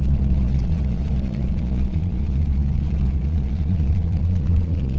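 A car's engine and road noise heard inside its cabin while driving: a steady low hum.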